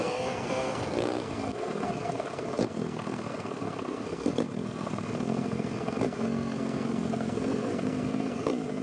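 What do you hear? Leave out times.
Dirt bike engines running and revving, the pitch rising and falling again and again with throttle and gear changes.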